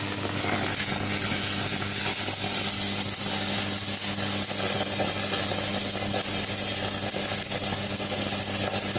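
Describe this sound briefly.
Manual arc welding with electrodes on a preheated cast-iron part: the arc runs steadily over an even electrical hum.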